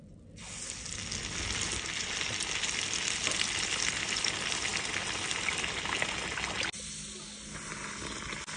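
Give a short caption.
Batter frying in hot oil in a pan.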